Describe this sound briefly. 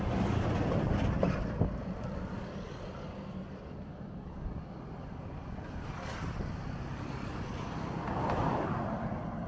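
Road traffic passing close by: motorcycles and a van go past one after another. Each one swells and fades, about five passes in all.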